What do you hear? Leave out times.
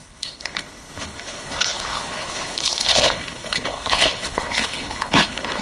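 Close-miked biting and chewing of a crisp-crusted American-style scone (biscuit).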